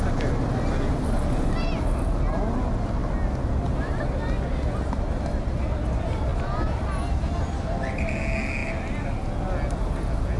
Ignacio Zaragoza, Centro, León, Gto., Mexico - Plaza Expiatorio aún durante la pandemia de COVID-19.
Plaza Expiatorio during the COVID-19 pandemic still.
Now with more people because 41.43% of the country is fully vaccinated to this date.
You can hear the toy of a child playing nearby, people coming and going, cars passing, a traffic officer, among other things.
I made this recording on October 23rd, 2021, at 8:34 p.m.
I used a Tascam DR-05X with its built-in microphones.
Original Recording:
Type: Stereo
Plaza Expiatorio aún durante la pandemia de COVID-19.
Ahora ya con más gente debido a que el 41,43% del país está completamente vacunada a esta fecha.
Se escucha el juguete de un niño jugando en la cercanía, gente que va y viene, carros pasando, un oficial de tránsito, entre varias cosas más.
Esta grabación la hice el 23 de octubre de 2021 a las 20:34 horas.
Usé un Tascam DR-05X con sus micrófonos incorporados.